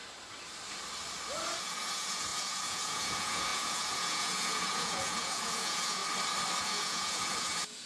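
Steam locomotive standing at a station platform, hissing steam steadily with a faint whistling tone in the hiss. The hiss drops in level about seven and a half seconds in.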